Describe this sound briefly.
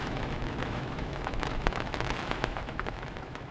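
Rain pattering on a clear plastic umbrella overhead.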